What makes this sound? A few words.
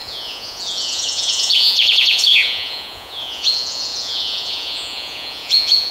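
birds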